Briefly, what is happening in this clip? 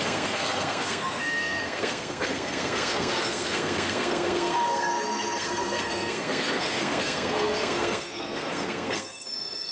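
Freight train cars rolling past on steel wheels in a steady roar, with high squeals coming and going.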